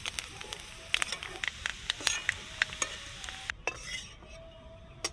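Metal spatula scraping and clinking against a steel kadai as fried chopped coconut is stirred and scooped out, over a sizzle of hot oil. The clicks and hiss stop about three and a half seconds in, leaving a quieter stretch with a couple of taps.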